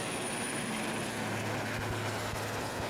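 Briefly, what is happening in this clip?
An Airbus H225 Super Puma helicopter hovering and manoeuvring low: its rotors and turbines give a steady low drone.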